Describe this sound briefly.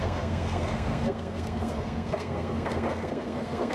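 Freight train rolling past close by at low throttle as it drifts downgrade, autorack cars' wheels clicking over the rail joints with some squeal.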